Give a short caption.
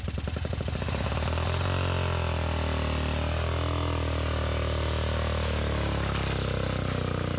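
Quad bike engine running as the ATV is ridden over loose riverbed stones, its pitch rising and falling several times as the throttle is opened and eased off.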